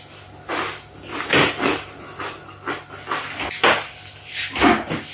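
Soft, scattered crunches of toasted bread being bitten and chewed, a few faint crunchy bursts a second or so apart.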